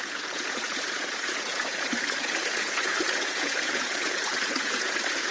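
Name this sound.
running water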